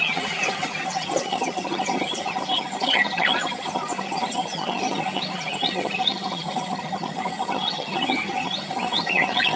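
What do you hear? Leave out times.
Red-whiskered bulbul calling: short chirping notes come again and again.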